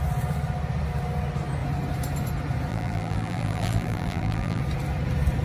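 Diesel locomotive of a stopped Metra commuter train running steadily at the platform: an even low engine drone with a faint steady whine above it.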